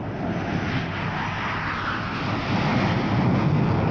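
Three Rolls-Royce Spey turbofan engines of a de Havilland DH.121 Trident airliner at takeoff power as it lifts off: a steady jet roar that grows louder over the first second and then holds.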